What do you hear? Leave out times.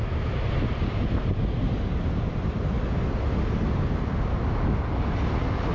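Riding a motor scooter through town traffic: a steady wind rush on the microphone over the scooter's engine and road noise.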